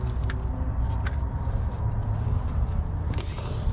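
A steady low rumble under a few light metal clicks as a threaded steel fitting is turned by hand into gas meter piping. A short soft hiss about three and a half seconds in.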